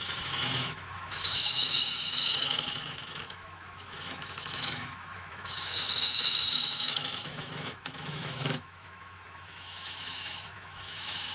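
Hand-held steel turning tool cutting into spinning wood on a lathe: a rasping, scraping hiss of shavings being cut that swells and eases in several passes with short lulls, over a low steady hum.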